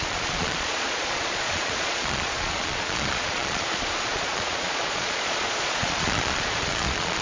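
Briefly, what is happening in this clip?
Steady rush of a flowing river, with wind buffeting the microphone in irregular low rumbles.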